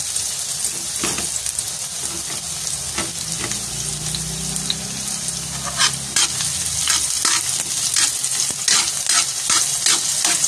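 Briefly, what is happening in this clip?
Diced onion and garlic sizzling in hot oil in a wok, stirred with a metal ladle that scrapes and clacks against the pan.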